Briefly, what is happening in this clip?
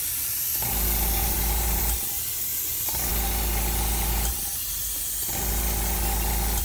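Double-action airbrush spraying white base-coat paint at about 40 PSI.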